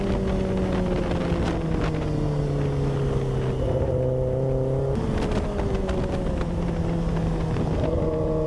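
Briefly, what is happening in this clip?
Kawasaki ZX-10R's inline-four engine under way on the road.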